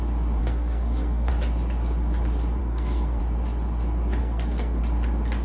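A deck of oracle cards shuffled by hand: an irregular run of quick card slaps and rustles, over a steady low hum.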